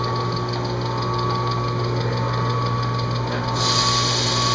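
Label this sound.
drill press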